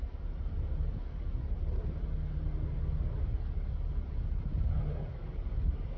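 Crop-dusting airplane's engine droning as it pulls up and climbs away after a spray pass: a steady hum that starts about one and a half seconds in and dips briefly near the end, over a low rumble.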